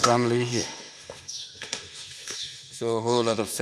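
A man's voice making drawn-out sounds without clear words, in two stretches: at the start and again from about three seconds in. A few faint, short, high chirps sit in the quieter stretch between.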